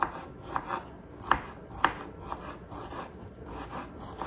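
Kitchen knife cutting a cucumber into small pieces on a cutting board: irregular sharp taps of the blade meeting the board, about two a second.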